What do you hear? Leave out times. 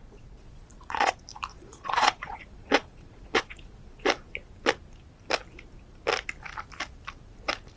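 Sea grapes (Caulerpa racemosa) and flying fish roe popping and crunching as they are bitten and chewed close to the microphone.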